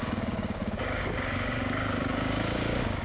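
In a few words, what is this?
dirt bike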